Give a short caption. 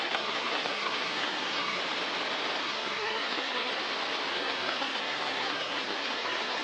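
Steady in-flight noise inside a Zenith STOL CH 750 light kitplane: engine, propeller and wind blended into an even rushing hiss that does not change.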